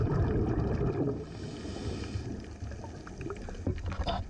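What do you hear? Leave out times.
Scuba regulator breathing, heard underwater through the camera housing.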